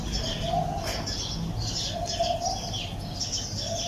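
Birds chirping in many quick high notes, with a lower call of about half a second repeating four times, roughly every second and a half, over a steady low background rumble.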